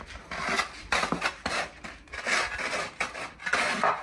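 Long-handled shovel scraping and crunching into snowy ground in several strokes, with a sharp knock of the blade about four seconds in.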